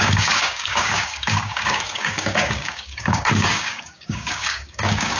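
Hands kneading and squeezing raw, seasoned pork chops in a plastic bowl: wet squelching and slapping in irregular bursts.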